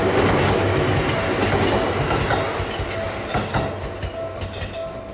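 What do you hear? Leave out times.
A Japanese level-crossing warning bell rings steadily as a Seibu Red Arrow limited-express electric train passes, its wheels clacking over the rail joints.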